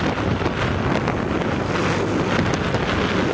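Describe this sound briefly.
Wind rushing over the microphone of a moving motor scooter.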